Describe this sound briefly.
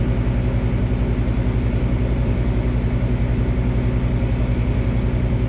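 Pipistrel Virus light aircraft's piston engine and propeller heard from inside the cockpit in cruise flight: a steady, loud drone.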